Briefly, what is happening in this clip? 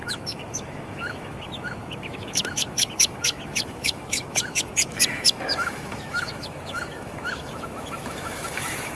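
Wood duck hen and her ducklings calling on the water.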